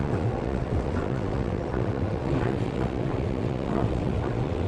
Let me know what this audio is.
Soundscapes > Urban
on the train to school
announcement, station, train